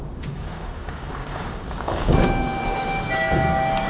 Landstraße, Vienna, Austria - Hotel Lift
Wien, Austria, 22 January, 10:52